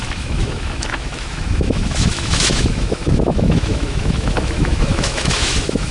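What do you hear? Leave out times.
Rocky Mountain 790 MSL mountain bike descending a dirt singletrack: an uneven rumble of tyres over the ground, the bike rattling and wind buffeting the microphone, with a few sharp knocks from bumps.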